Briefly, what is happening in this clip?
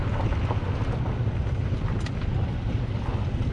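Golf cart driving along a dirt road: a steady low drone from the cart, with wind buffeting the microphone.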